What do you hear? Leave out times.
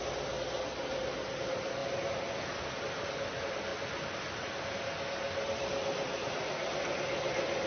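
Model trains running on the layout.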